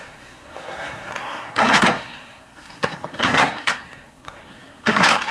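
Plastic cassette tape cases clacking and knocking against each other and a wooden cabinet as they are rummaged through by hand: several sharp clatters, the loudest about one and a half, three and a half and five seconds in, with softer handling noise between.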